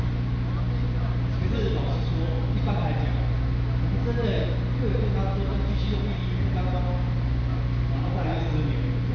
Protest site
Please turn up the volume a little. Binaural recordings, Sony PCM D100+ Soundman OKM II
Zhongzheng District, Taipei City, Taiwan, 1 August 2015